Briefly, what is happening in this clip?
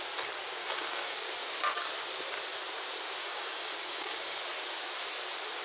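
Steady high-pitched chirring of summer insects, with a few sharp clicks.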